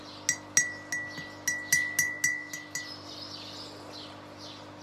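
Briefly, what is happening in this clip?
Steady low hum with faint bird chirps.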